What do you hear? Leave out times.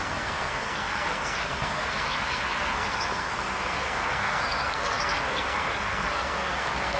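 Rural outdoor ambience at a level crossing waiting for a train: a steady hiss that swells and fades slowly, with scattered faint bird chirps.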